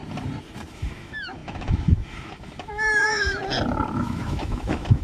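Warthog squealing in distress while pinned by the neck in a lioness's jaws. A short falling squeal comes about one and a half seconds in, then a longer, louder wavering squeal a little past the middle.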